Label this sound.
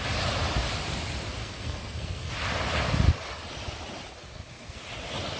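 ocean waves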